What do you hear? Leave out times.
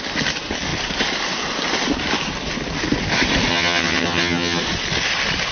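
Mountain bike rolling fast down a dirt trail strewn with dry leaves.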